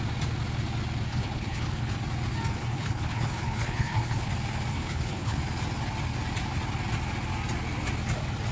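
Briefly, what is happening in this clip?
Band sawmill's drive motor running steadily, a constant low hum, with a few faint knocks.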